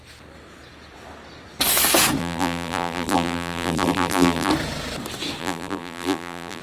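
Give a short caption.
Kitchen work in a fried chicken shop.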